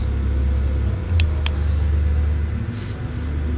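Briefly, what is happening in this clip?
Plastic DVD case being handled, giving a few sharp clicks and knocks.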